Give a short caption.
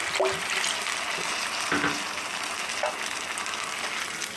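Water and hot oil with fried mustard-paste masala sizzling and bubbling steadily in a nonstick frying pan, with the water just added.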